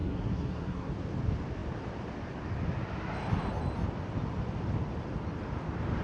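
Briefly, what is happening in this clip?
Wind buffeting the microphone of a moving camera.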